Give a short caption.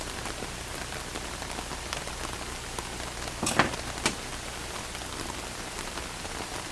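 Steady rain falling on an umbrella overhead, an even hiss.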